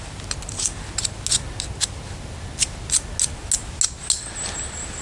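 A series of about a dozen sharp, crisp clicks or snips, irregularly spaced and bunched over about four seconds.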